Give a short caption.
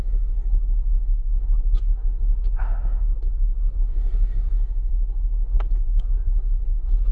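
Close-miked chewing and crunching of a foil-wrapped burger, with the foil wrapper crinkling, over a steady low hum in a car's cabin.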